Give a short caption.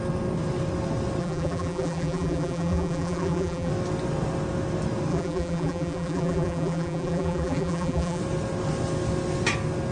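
Steady roar of a hawker-stall wok burner with a steady fan hum, under a wok of frying noodles and bean sprouts.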